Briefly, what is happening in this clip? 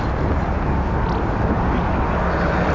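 City street traffic heard from a moving bicycle, over a steady low rumble of wind on the microphone.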